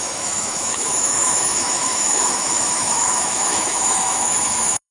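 Class 323 electric multiple unit approaching round a curve, its wheels squealing against the rails in a steady high-pitched whine over the running noise of the train. A sharp click comes about a second in, and the sound cuts off suddenly near the end.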